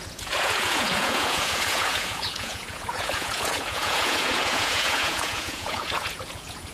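Muddy water splashing and sloshing in swells as people wade through a shallow pond and grope in it for fish.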